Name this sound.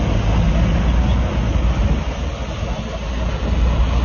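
diesel engine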